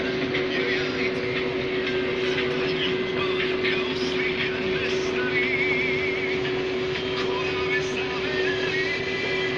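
Case IH 1620 Axial-Flow combine running under load while harvesting corn, heard from inside the cab: a steady hum with a constant, dense mechanical rattle of the engine, header and threshing works. Faint warbling high-pitched tones come in twice near the middle.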